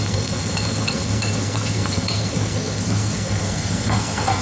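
Sliced onion, capsicum and carrot sizzling lightly in a nonstick frying pan while a wooden spatula stirs, with a few sharp clicks and taps against the pan and spice dish, the loudest about two seconds in. A steady low hum runs underneath.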